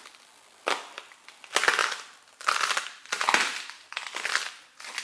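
Celery stalks crunching and snapping under a hiking boot as it presses down on them again and again. There are about seven crackling crunches, a little under a second apart.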